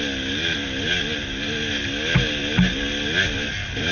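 Dirt bike engine running under way, its pitch rising and falling with the throttle. A little past halfway come two sharp knocks under half a second apart.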